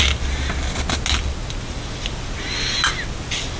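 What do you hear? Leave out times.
Dip pen nib scratching across paper in short, faint ink strokes.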